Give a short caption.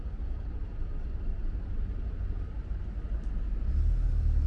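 Busy city street traffic.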